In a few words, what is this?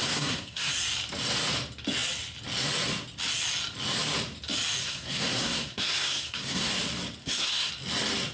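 shade clutch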